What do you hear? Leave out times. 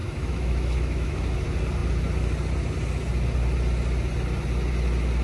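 Heavy diesel engine running steadily at a constant speed.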